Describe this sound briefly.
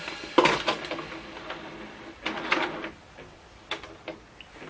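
HP DeskJet 3750 printer's mechanism whirring and clicking.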